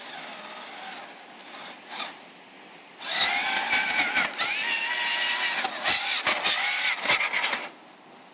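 Electric drive motor and gearbox of a hobby-grade-converted RC crawler truck whining, faint at first, then loud for about four and a half seconds from about three seconds in, its pitch rising and falling with the throttle. Sharp clicks run through the whine.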